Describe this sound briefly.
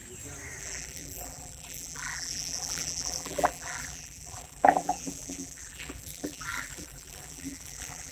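Wooden knocks and clunks as the parts of a traditional wooden sesame oil press (chekku) are knocked loose and dismantled.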